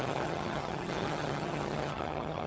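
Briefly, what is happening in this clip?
Fat bike riding on a groomed snow trail: a steady rolling rumble from its wide studded tyres and drivetrain.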